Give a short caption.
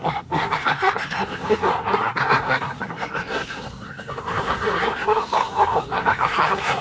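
A flock of domestic ducks and geese calling: many overlapping quacks and honks without a break.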